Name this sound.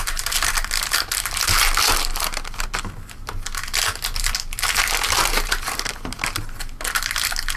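card pack wrapper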